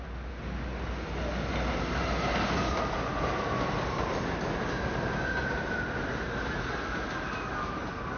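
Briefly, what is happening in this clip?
New York City subway train pulling into a station.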